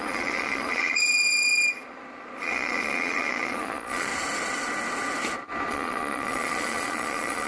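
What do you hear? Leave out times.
Metal lathe running.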